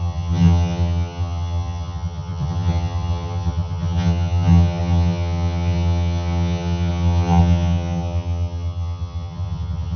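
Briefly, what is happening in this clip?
Royal Enfield Himalayan's air-cooled single-cylinder engine running, with a ticking 'kit kit kit' from the valve tappets over the firing beat.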